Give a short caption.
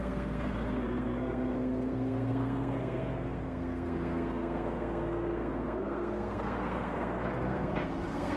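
A procession of supercars pulling away one after another past the roadside, their engines revving up with rising pitch, dropping and climbing again as they shift, over a steady low rumble of idling traffic.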